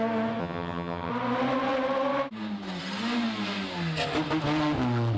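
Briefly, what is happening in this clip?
Rally cars driven hard, their engines at high revs, one car after another.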